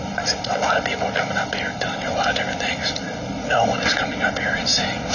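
Low, whispered speech over a steady background hiss.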